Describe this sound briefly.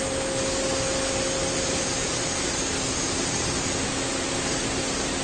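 Powered-up Daewoo Puma 2000SY CNC turning center humming steadily, with a few steady whining tones over the noise as its turret is jogged with the handwheel.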